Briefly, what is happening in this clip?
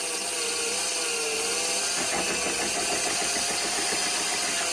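Chinese mini lathe running steadily while a 10 mm drill in the tailstock chuck bores into the spinning workpiece.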